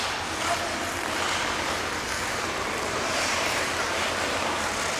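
Steady hiss and low rumble of an indoor ice rink, with skate blades swishing and scraping on the ice in uneven swells.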